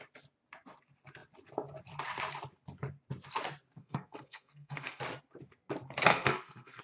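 Crinkling, tearing and rustling of the plastic wrap and cardboard of a hockey-card hobby box as it is unwrapped and opened and the foil packs are lifted out: a run of short, uneven crackles and scrapes.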